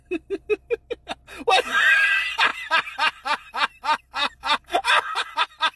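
A person laughing in a long run of quick, even chuckles, about five a second, broken about two seconds in by a spoken "What?".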